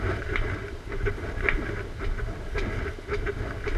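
Footsteps climbing concrete stairs, a faint step about every half second, over a steady low rumble on the microphone of a body-worn camera.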